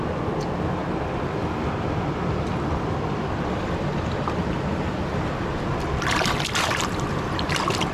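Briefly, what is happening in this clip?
Steady rush of river water flowing over rocks.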